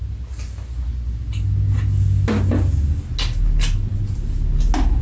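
A thin metal utensil clicking and knocking against a plastic food container and a metal tray, several sharp clicks about halfway through and near the end, over low thudding and rumbling from the table.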